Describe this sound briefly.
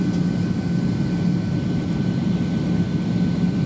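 Cabin noise of a Boeing 737-800 in flight: the steady drone of its CFM56-7 turbofan engines and airflow rushing past the fuselage, with a thin steady whine above it.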